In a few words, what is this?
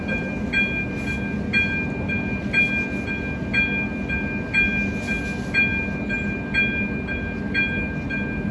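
crossing bell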